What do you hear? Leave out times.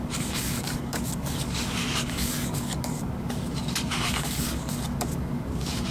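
Pages of a CD album's photo book being turned by hand one after another, with repeated short paper rustles and slides. A steady low hum sits underneath.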